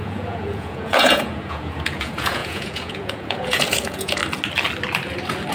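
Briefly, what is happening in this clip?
Biscuits being handled and pressed into a steel mixer-grinder jar.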